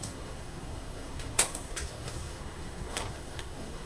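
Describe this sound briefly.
Classroom room noise: a low steady hum with scattered small clicks and taps.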